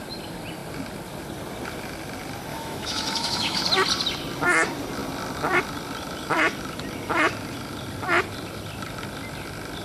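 Mallard hen quacking five times, about a second apart, the first loudest and the last faintest, after a second or so of quicker, softer calling.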